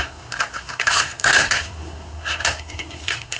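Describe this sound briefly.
Hard plastic MiniDisc cartridges and a clear plastic disc case clicking and clattering as they are handled.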